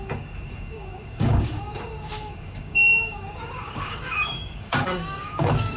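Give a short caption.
Washing machine being loaded and set.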